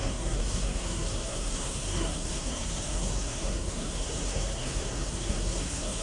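Electric bench grinder running with the nozzle tip of a marine fuel valve held against its wheel, a steady hiss over the motor's low hum. The wheel is buffing carbon deposits off the nozzle.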